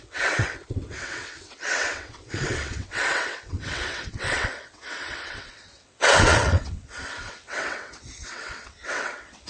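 A person breathing hard and rhythmically, close to the microphone, while climbing a steep mountain path on foot: quick breaths in and out, about two a second, with one much louder blast about halfway through.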